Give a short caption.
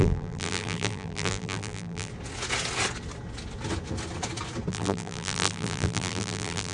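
Plastic refrigerator crisper drawers and shelves being handled.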